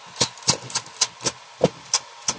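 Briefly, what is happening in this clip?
Quick, sharp clicks and taps of a hair trimmer's parts being handled during disassembly.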